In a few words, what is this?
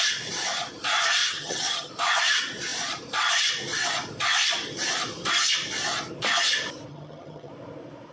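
hand plane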